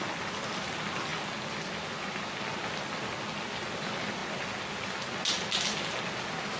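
Udon broth boiling hard in a thin aluminium tray on a gas burner: a steady bubbling and spattering. About five and a half seconds in come two sharp clicks of a metal spoon against the tray as toppings are spooned in.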